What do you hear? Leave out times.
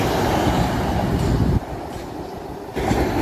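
South Western Railway electric multiple unit running past along the platform.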